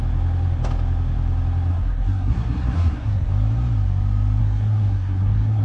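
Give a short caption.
Motorcycle engine idling steadily.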